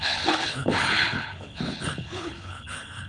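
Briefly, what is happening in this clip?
A person gasping and breathing hard in fright.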